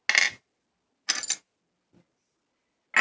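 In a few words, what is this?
metal hardware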